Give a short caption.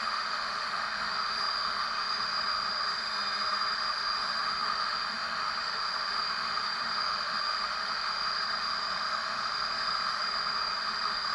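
Small brushless quadcopter motors and propellers whining steadily in flight, heard close up from on board the drone.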